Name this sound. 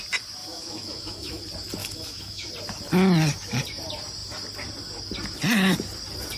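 rooster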